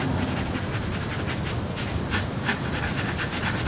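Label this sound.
paintbrush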